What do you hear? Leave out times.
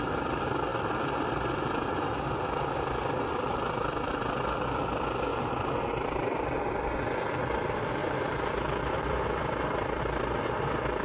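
East German Barthel benzine (petrol) camping stove burning at full power, its burner making a steady rushing flame noise, while the water in the pan on it comes to the boil.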